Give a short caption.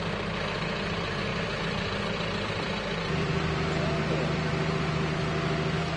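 Diesel engines of a farm tractor and a Bobcat mini excavator running steadily, in a string of short clips, with the engine tone changing abruptly at each cut.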